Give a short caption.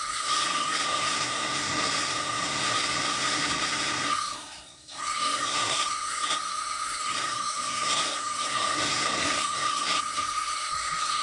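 Handheld rotary tool with a ball-shaped burr grinding a pine knot, a steady high whine.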